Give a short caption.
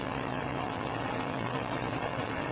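Steady machinery drone with a constant low hum, unchanging in level.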